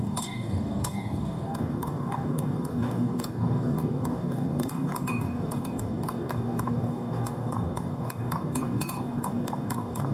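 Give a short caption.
Metal spoon and chopsticks clinking and scraping against a ceramic bowl while mashing and stirring raw river worms into a wet paste: quick irregular clicks, some with a short ringing note.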